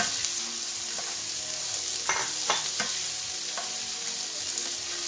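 Pinto beans and diced onion sizzling in olive oil in a frying pan while a plastic spatula stirs them, with a few sharp scrapes and knocks of the spatula against the pan, the loudest near the end.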